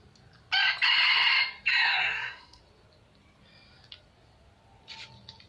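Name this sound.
rooster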